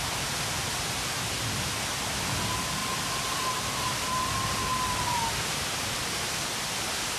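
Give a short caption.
Steady rushing noise of a tall waterfall falling down a forested cliff. A faint, wavering high tone comes and goes several times over it.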